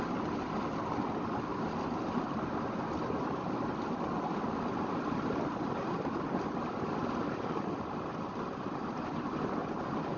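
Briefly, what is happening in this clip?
Steady rolling noise of a freight train of tank cars running on the track alongside, mixed with the road and wind noise of the moving car it is recorded from, heard from inside the car's cabin.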